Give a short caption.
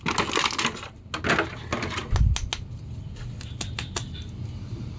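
Clear plastic blister packaging and cardboard box being handled and opened by hand, crinkling and rustling with many clicks and taps.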